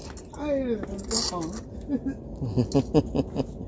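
Wordless human voice: one long sound falling in pitch, then several short bursts of laughter.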